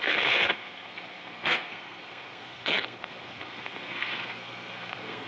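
A deck of playing cards being handled: a short riffle about half a second in, then two sharp flicks of the cards about a second apart, over a steady low hum and hiss of an old film soundtrack.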